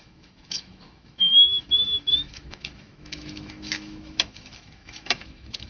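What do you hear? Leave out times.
Fantail pigeons cooing in two low spells, with scattered light clicks and pattering.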